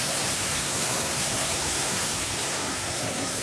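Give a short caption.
Rushing river water over rocks, a steady, even hiss with no breaks.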